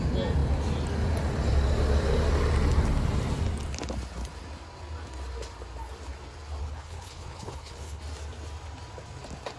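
Road and engine noise heard inside a moving car: a steady low rumble with a louder rush for the first four seconds, which then eases off.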